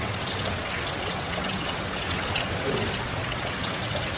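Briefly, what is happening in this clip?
Heavy rain falling steadily on a flooded yard, spattering on standing water and into a water-filled tub, with water running.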